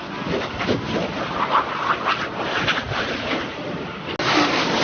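Jet roar from a Blue Angels F/A-18 Hornet making a low pass, crackling and rising in level. The sound drops out for an instant about four seconds in, then comes back louder.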